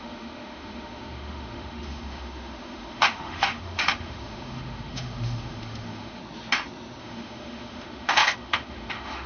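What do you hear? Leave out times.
Cut pieces of stainless square tubing clinking and being set down on a steel welding table: scattered sharp metallic clinks over a steady low hum.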